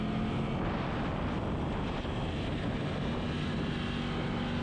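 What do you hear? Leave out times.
Aprilia RS660's parallel-twin engine heard from onboard, pulling away from a standstill and running at low road speed.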